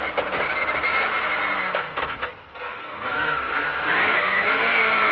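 Rally car engine heard from inside the cockpit, in first gear: it falls away briefly about halfway through as the car slows, then picks up again and revs harder, the pitch rising and wavering as it accelerates.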